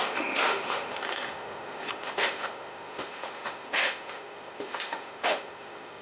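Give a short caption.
Scattered light clicks and knocks of a compound bow, arrow and release aid being handled and set up, over a steady high-pitched whine.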